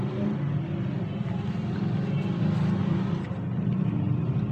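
Steady low mechanical rumble.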